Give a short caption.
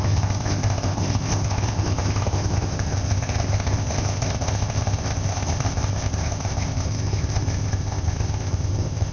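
Built 5.9-litre V8 of a 1998 Dodge Ram 1500 race truck idling steadily with a loud, even low drone.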